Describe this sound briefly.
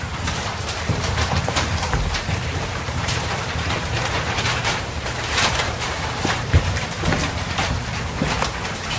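Felt board eraser rubbing across a chalkboard in repeated strokes, wiping off chalk writing.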